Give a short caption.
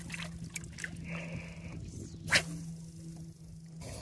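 Water splashing against the side of a boat as a jack crevalle is held in the water and released.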